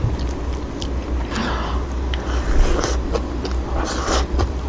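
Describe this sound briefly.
A person chewing mouthfuls of pork-belly and bean-sprout rice, with a few sharp clicks along the way.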